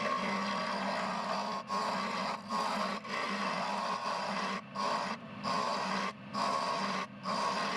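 A wood lathe running while a handheld chisel cuts into the spinning wooden spool blank. It makes a steady scraping over the lathe's low hum, broken by several brief gaps.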